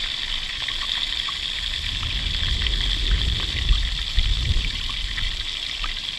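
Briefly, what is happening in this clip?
Whole grunt frying in hot oil in a small frying pan: a steady sizzle with scattered pops and crackles.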